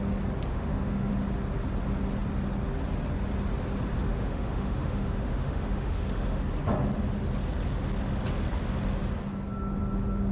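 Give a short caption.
Steady machinery noise with a constant low hum, as of vehicle engines running in a ship's vehicle deck, with a few short knocks.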